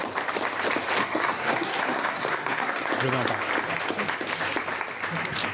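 Audience applauding: dense clapping that thins out toward the end.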